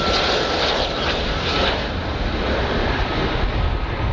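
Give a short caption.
Boeing 757 jet airliner on final approach with its landing gear down.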